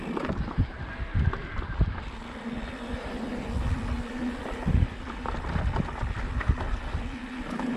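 Wind buffeting the microphone and knobby tyres running over a dry dirt trail, with frequent knocks and rattles from a Specialized Turbo Levo electric mountain bike going over bumps. Under it runs a steady hum from the e-bike's pedal-assist motor, which fades out about five seconds in.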